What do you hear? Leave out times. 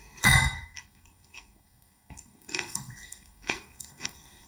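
Eating sounds.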